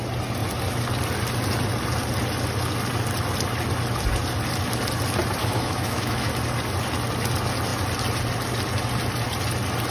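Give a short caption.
Sauce simmering in a nonstick frying pan as it thickens, a steady hiss with faint ticks of bubbling, over a steady low hum.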